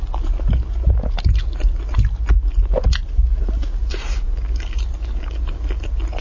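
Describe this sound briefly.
Close-miked chewing and biting on a crumb-coated fried snack: irregular crunchy clicks and mouth sounds, over a steady low hum.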